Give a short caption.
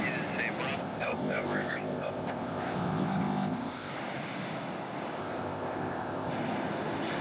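Boeing 737 jet engines running up to takeoff thrust during the takeoff roll.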